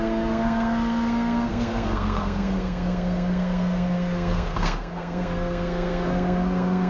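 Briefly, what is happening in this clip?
Toyota MR2 race car's engine running hard, heard from inside the stripped cabin. It holds a nearly steady high note.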